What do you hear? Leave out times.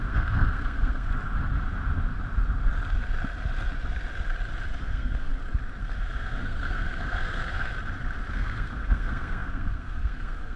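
Wind rumbling over a moving camera's microphone during a slow downhill ski run, with a steady hiss of skis sliding on snow that swells and fades a little.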